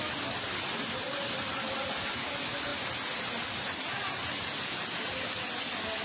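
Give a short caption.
Steady rushing of water.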